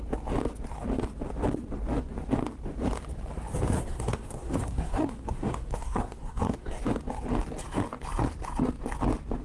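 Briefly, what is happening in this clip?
Close-miked crunching and chewing of refrozen ice blocks: a dense, irregular run of crackling crunches as the ice is bitten and broken between the teeth.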